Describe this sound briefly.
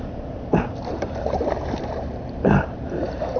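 A hooked striped bass thrashing at the surface beside a kayak.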